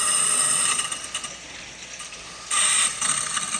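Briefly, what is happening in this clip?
Water rushing out of a braided stainless supply hose into a plastic bucket as air is bled from a freshly plumbed line.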